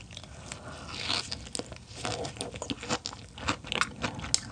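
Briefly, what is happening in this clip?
Close-miked eating of king crab.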